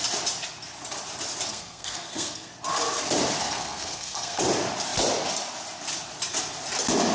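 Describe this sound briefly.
Steel plate armour clanking as two armoured fighters spar, with an irregular run of metallic knocks and clashes from blows of swords on armour and shield.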